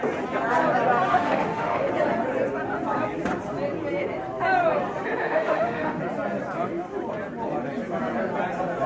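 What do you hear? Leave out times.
Crowd chatter: many people talking over one another at once, a steady mix of voices with no single clear speaker.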